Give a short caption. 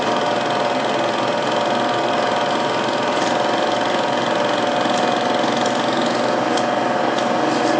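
Home-movie film projector running, a steady mechanical whir and clatter from its motor and film-advance mechanism.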